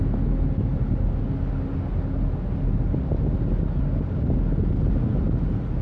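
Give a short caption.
Wind buffeting the microphone over the steady low drone of a ship's engines, with choppy water splashing.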